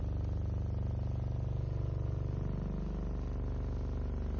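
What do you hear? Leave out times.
Piston engine of a WWII German helicopter running steadily, its pitch drifting slowly up and down.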